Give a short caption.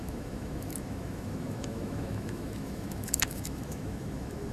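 Handling of a foil-wrapped lithium-polymer phone battery and its small circuit board.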